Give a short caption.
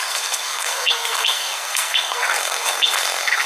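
Birds giving short, sharp chirps at irregular intervals.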